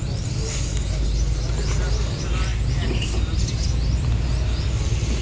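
Outdoor background: a steady low rumble with faint bird chirps scattered through it and distant voices.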